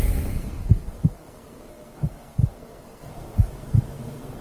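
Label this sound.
heartbeat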